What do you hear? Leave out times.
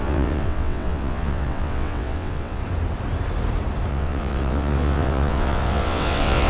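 Steady low rumble of wind and road noise on a moving action camera.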